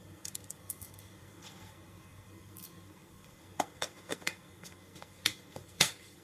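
Black peppercorns dropped by hand into a stock pot: a few light ticks about half a second in, then a scatter of sharp clicks about three and a half to five and a half seconds in as the hard peppercorns land, the loudest near the end.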